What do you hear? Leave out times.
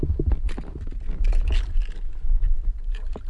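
Small boat on the lake with a trout held in a landing net alongside: irregular light knocks and water sloshing against the hull and net, over a steady low rumble.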